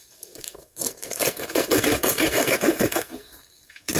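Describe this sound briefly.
Cardboard mailer box being torn and pried open by hand: irregular ripping, scraping and crinkling of cardboard and paper, in stop-start bursts.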